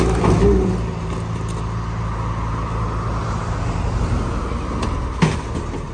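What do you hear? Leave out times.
Rear-loader garbage truck engine running near idle while bulk waste is tossed into the hopper, with scattered knocks and clatters.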